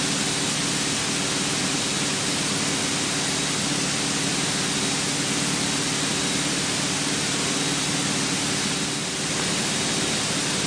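Steady cockpit drone of a Cessna 172 in cruise: the engine and propeller give a low, even hum under a strong hiss, with a brief dip about eight and a half seconds in.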